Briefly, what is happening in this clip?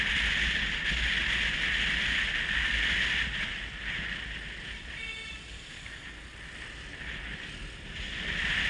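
Motor scooter riding on a city street.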